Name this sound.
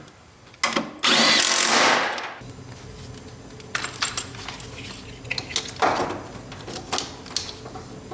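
power tool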